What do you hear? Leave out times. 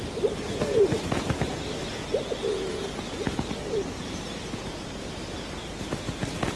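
Rock pigeons cooing.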